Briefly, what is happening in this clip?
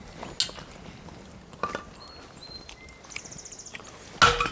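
A series of sharp knocks and clinks.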